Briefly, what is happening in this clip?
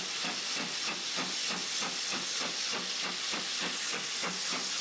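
GWR Modified Hall 4-6-0 No. 6989 'Wightwick Hall' steam locomotive pulling away with a train: sharp, even exhaust beats over a steady hiss of steam.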